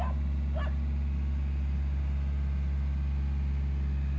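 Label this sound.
skid steer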